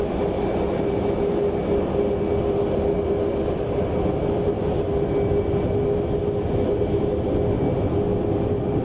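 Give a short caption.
Boeing 737-8 MAX's CFM LEAP-1B turbofan engines running at low power as the airliner taxis past.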